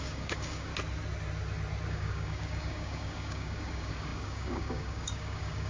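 Steady low mechanical hum of a running machine, with a few sharp clicks in the first second and one more near the end.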